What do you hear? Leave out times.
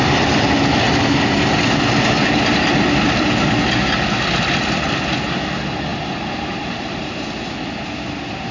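MLW diesel-electric locomotive passing by with its engine running.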